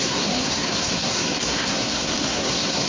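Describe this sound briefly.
Flour-dredged chicken thighs searing in hot oil in a Dutch oven: a steady sizzle.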